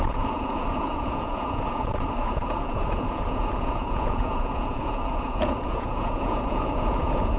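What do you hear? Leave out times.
Wind rushing over the microphone of a camera mounted on a road bike ridden at about 45 km/h, with the tyres humming on asphalt.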